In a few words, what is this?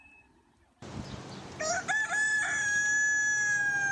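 rooster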